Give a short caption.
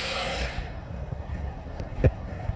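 Autocar ACX front-loader garbage truck idling with a low steady rumble.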